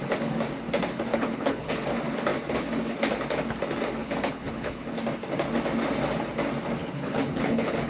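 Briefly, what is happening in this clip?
Steady rain with many irregular, close drops tapping, over a low steady hum.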